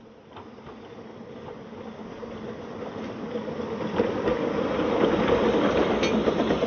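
Narrow-gauge steam locomotive hauling a train of wagons past, growing steadily louder as it approaches, with rapid exhaust beats and wheel rumble at its loudest. The sound cuts off suddenly at the end.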